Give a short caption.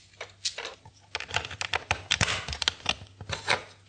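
Plastic LEGO Technic beams and gears clicking, snapping together and rattling as they are handled and assembled, mixed with the rustle and clatter of a plastic rainbow spring toy being stretched and flexed. Irregular sharp clicks.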